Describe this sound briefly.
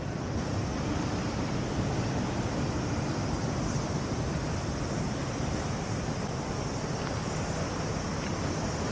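Wind buffeting the microphone over the sound of sea water against a seawall.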